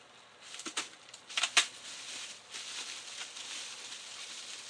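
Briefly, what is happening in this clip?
Plastic bubble wrap crinkling as it is slit with a hobby blade and pulled off a model train car.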